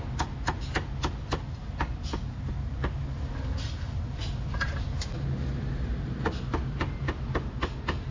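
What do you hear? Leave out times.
Meat cleaver chopping cooked meat on a chopping block: sharp knocks in quick runs of several strikes with short pauses between, over a steady low rumble.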